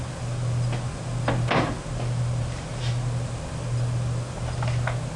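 A steady low hum that cuts out briefly about once a second. It is broken by a sharp knock about one and a half seconds in, the loudest sound here, and a few fainter clicks later on.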